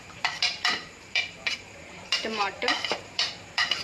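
A spoon scraping and tapping chopped vegetables off a plate into a glass bowl of beaten eggs: a run of sharp, irregular clicks, about two a second.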